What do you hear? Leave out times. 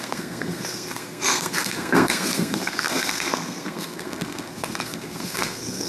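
A bulldog nosing and biting at a gift-wrapped package, crinkling and tearing the wrapping paper in short, irregular rustles.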